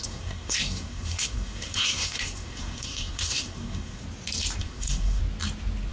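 Soft slime being squeezed out of a plastic piping bag: faint, irregular sticky crackles and little pops as it squishes out of the nozzle.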